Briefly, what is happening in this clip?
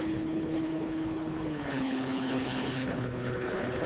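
Motor and propeller of a radio-controlled scale de Havilland Tiger Moth biplane model heard from on board in flight: a steady drone whose pitch steps up and down several times with throttle changes.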